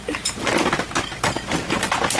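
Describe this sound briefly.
Light clicks and knocks of hard plastic toy figures being handled.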